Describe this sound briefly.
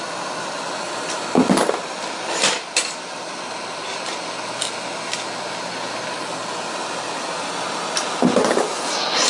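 Giraud case annealer running.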